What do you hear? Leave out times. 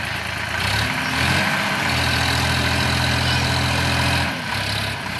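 Tractor diesel engine running near idle.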